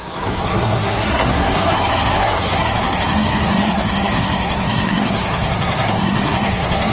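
1947 Armstrong Siddeley Hurricane's 1991 cc six-cylinder engine idling steadily, heard close up at the open engine bay.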